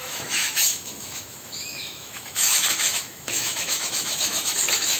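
Rubbing, scratching noise like sanding, coming and going in stretches, loudest about three seconds in.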